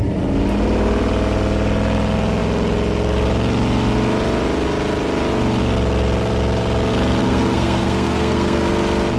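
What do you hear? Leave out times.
1986 Chevy Suburban's 454 big-block V8 with headers and true 3-inch dual exhaust under repeated hard acceleration.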